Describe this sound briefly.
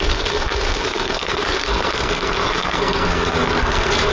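Tyres rolling over a gravel track with wind on the microphone, a continuous rough rushing noise with a steady low hum under it.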